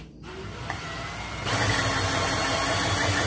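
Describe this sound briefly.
Cordless drill boring a hole with a 7/8-inch spade bit, run in several stretches with three short stops; the motor whine rises in pitch each time it starts. The spade bit is wobbling and not cutting as cleanly as wanted.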